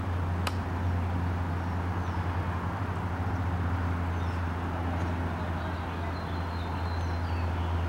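Steady low hum of outdoor background noise, with one sharp click about half a second in and a few faint high chirps later on.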